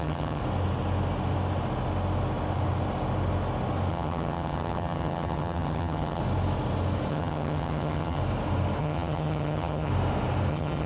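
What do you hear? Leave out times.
A trailer-mounted engine generator set running steadily. It makes a constant low drone that does not change.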